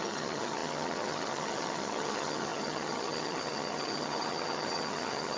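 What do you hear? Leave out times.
Steady rushing noise of an aircraft in flight, with a faint high whine, shifting slightly at each change of shot.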